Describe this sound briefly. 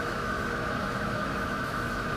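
Electric pottery wheel running at a steady speed, its motor giving a constant hum.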